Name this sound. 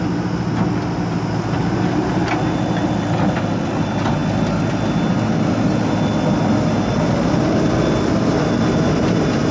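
backhoe loader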